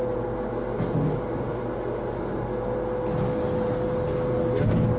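A steady mechanical hum with one constant mid-pitched tone. Near the end comes a single dull knock as the sliding tub door panel is lifted and shifted out of its track.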